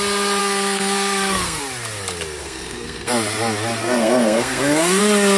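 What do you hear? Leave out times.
Two-stroke chainsaw cutting through sapling stems at full throttle.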